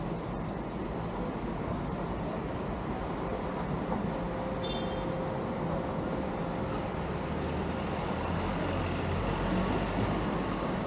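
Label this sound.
vehicle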